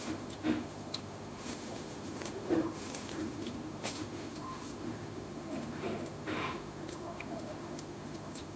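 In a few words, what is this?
room tone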